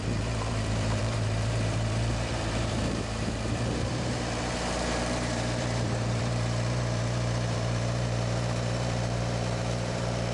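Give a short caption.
Waldon 4500 articulating front loader's four-cylinder Perkins engine running steadily, its note shifting slightly a couple of times.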